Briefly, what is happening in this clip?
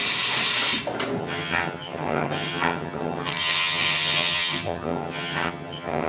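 Haas VF-3 vertical machining center running repeated automatic tool changes.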